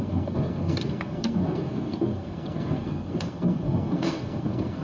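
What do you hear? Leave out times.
Hail falling in a storm.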